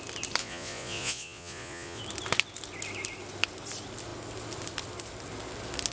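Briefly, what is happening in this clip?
Open bonfire of branches and rubbish burning, crackling with many sharp pops over a steady rush.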